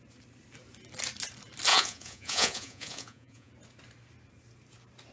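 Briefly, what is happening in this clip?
A trading-card pack wrapper torn open and crinkled.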